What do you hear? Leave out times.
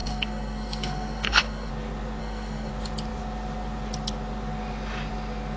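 Scattered light clicks from a computer mouse and keyboard, mostly in quick pairs.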